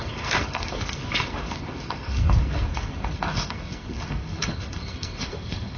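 German shepherd's claws and paws on a wet concrete patio as it moves about: irregular sharp clicks and taps.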